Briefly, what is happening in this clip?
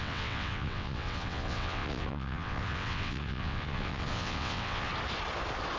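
Wind buffeting an action camera's microphone during a fast ski run, with skis scraping over icy snow.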